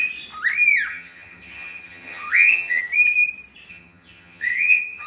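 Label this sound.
cockatiel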